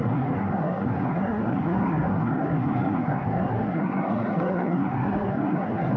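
Jet airliner cabin noise in cruise: the steady roar of the engines and rushing air heard from a window seat.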